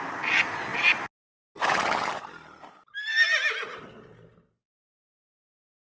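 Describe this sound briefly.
A sequence of different animal calls.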